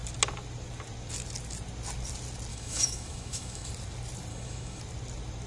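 Small plastic mounting parts and their packaging being handled: a few light clicks and some rustling, over a low steady background hum.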